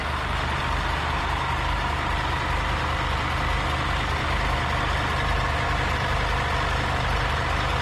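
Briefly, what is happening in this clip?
Scania N250UD bus's five-cylinder 9-litre diesel engine idling steadily, heard close up at the open rear engine bay, with a steady high whine over the low engine drone.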